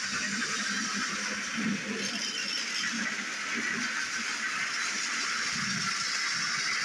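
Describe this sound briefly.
Battery-powered toy train running around a plastic track pulling a string of cars: a steady motor whir.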